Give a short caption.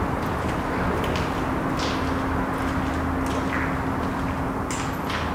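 Footsteps on a gritty concrete walkway: irregular light steps and knocks.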